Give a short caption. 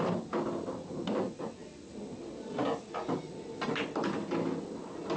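Pool balls knocking and clacking on a pool table as shots are played: a string of about a dozen short, sharp knocks at irregular spacing, from the cue tip, the balls striking each other and the cushions, and balls dropping into the pockets.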